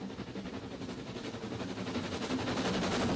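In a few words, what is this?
steam locomotive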